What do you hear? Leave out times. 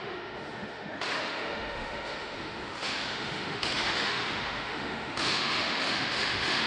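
Applause echoing around an ice rink.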